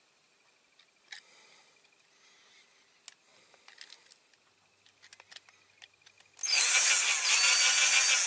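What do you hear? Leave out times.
Electric drill whining in five short runs, each spinning up to a steady pitch, as a small bit drills out the rivets holding a diecast toy car's metal base. Between the runs there are pauses with faint handling clicks.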